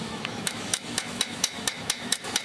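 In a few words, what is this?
hammer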